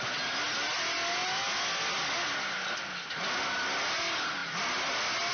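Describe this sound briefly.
Trophy truck's race engine at full racing pace, heard from inside the cab.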